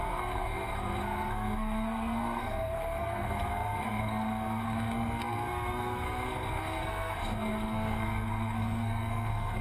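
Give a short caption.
Ferrari 458 Challenge's naturally aspirated V8 heard from inside the cabin at race pace, its pitch repeatedly climbing through the revs and dropping back at each gear change, with falling sweeps as it slows.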